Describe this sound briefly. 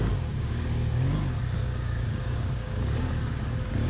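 BMW R1200GSA boxer-twin motorcycle engine running while ridden.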